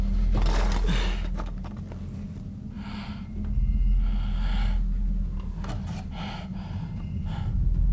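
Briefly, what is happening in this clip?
A man's heavy, ragged breathing.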